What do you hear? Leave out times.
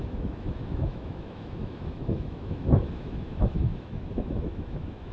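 Strong wind buffeting the camera's microphone over the rush of rough surf breaking on rocks.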